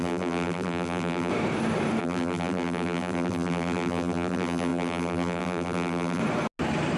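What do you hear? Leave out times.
Heavy lathe boring a deep 90 mm hole in an Inconel 625 bar at about 68 rpm, with coolant pouring over the cut: a loud, steady machining noise.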